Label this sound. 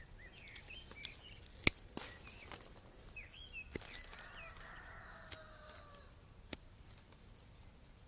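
drill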